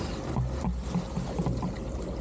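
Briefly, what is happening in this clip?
A Hallberg-Rassy 352 sailboat under way: a steady low drone with water and wind noise, and scattered short knocks.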